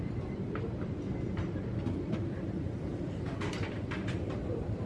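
Steady low rumble of an airport lounge's background noise, with a handful of sharp clinks of dishes and serving utensils about three and a half to four and a half seconds in.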